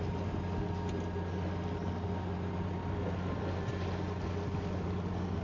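Steady low drone of a fishing boat's engine running, even and unchanging.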